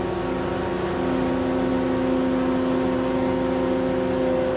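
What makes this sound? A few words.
loader engine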